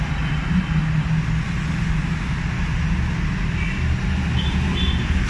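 Car engine idling, heard from inside the cabin as a steady low hum. A single sharp click comes near the end.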